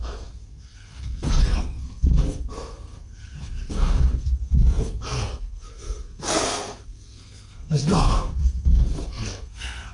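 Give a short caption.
A man breathing hard while doing bends and thrusts (burpees).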